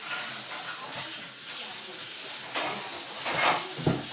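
Steady hiss of background noise, with a short low knock about four seconds in.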